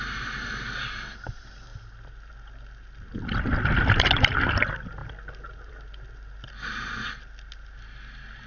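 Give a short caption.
A scuba diver breathing through a regulator underwater.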